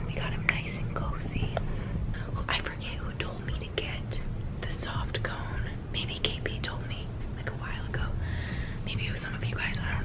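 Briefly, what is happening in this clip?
A woman whispering steadily, over a low steady hum.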